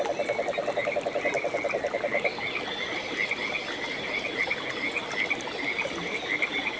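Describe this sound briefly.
Frogs calling.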